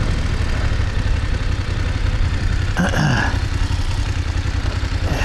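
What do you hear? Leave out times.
BMW F850GS Adventure's parallel-twin engine running steadily as the bike rolls down a loose, stony gravel track.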